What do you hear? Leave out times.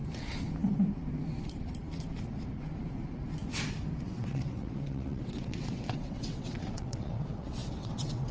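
A puppy's metal collar tag jingling as she scratches herself with a hind leg: on-and-off bursts of light metallic jingles and clicks over a low steady hum.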